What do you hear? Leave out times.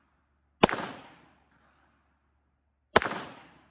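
Masterpiece Arms MPA 30T 9mm pistol being fired.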